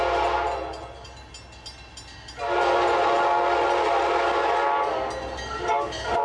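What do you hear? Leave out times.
Amtrak passenger train's diesel locomotive air horn, several tones at once, sounding the grade-crossing signal: long, long, short, long. The last blast is held longest.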